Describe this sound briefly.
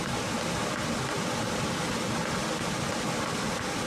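Small waterfall pouring into a rocky stream pool, a steady rush of water.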